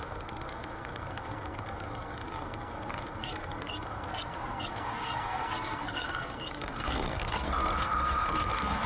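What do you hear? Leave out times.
Steady road and engine noise inside a moving car on a highway, picked up by a dashcam.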